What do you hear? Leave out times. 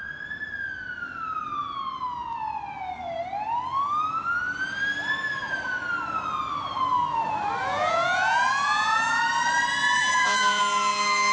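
Fire truck sirens.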